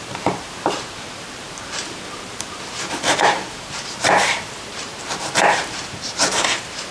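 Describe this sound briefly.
Kitchen knife slicing through tomatoes and knocking on a wooden cutting board.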